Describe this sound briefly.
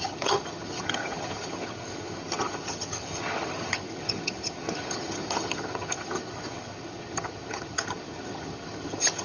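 Scattered small clicks and taps of metal parts being handled: a MacBook's L-shaped hard-drive bracket and a small screwdriver being fitted into the battery bay. A few sharp clicks stand out among fainter ticks.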